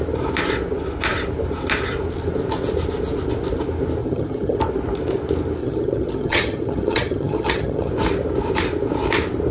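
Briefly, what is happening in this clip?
Chopped mushrooms sizzling in a stainless steel pot while a wooden spoon stirs them, with a few knocks of the spoon against the pot.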